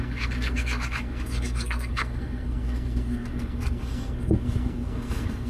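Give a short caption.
Scratchy rubbing of a plastic glue-bottle nozzle dragging across a strip of paper as glue is spread on it.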